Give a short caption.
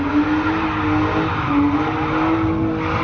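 BMW E36 coupe doing a burnout: the engine is held at high revs and the rear tyres screech as they spin.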